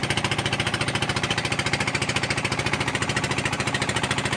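A fishing boat's engine running steadily at speed under way, a loud, rapid, even pulsing.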